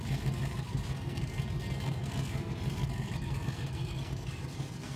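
Air compressor running steadily with a fast, even pulsing hum as it pumps air into a tire.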